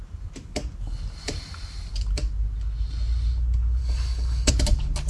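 Scattered light metal clicks and clinks as a pinion bearing is handled and slid onto the pinion of a Ford 9-inch rear end, with the sharpest click near the end, over a steady low hum.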